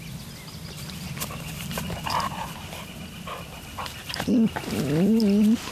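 Two dogs play-wrestling: a puppy and an older dog growling low and steadily, with light scuffling. About four and a half seconds in comes a short loud yelp, then a wavering whine-growl about a second long.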